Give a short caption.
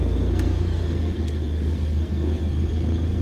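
Car driving.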